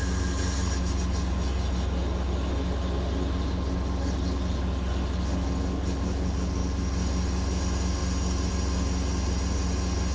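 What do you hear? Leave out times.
Mercedes-Benz Actros truck engine running with the loader crane's hydraulics in use, a loud steady drone under the load being lowered.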